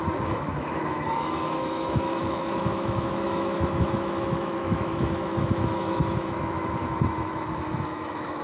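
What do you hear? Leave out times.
Sur-Ron X electric dirt bike's motor and drivetrain whining under way.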